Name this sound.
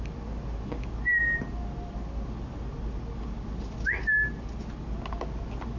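whistle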